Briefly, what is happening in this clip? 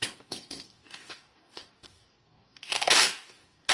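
Packaging being handled and torn: scattered clicks and rustles.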